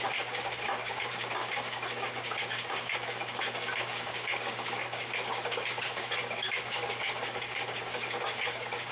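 Homemade pad dye machine running, its gears and rollers clacking in a regular rhythm of about three clicks every two seconds over a steady low hum.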